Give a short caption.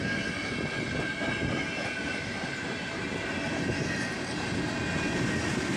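Freight train cars, tank cars and a covered hopper, rolling past at close range: a continuous rumble and clatter of steel wheels on the rails.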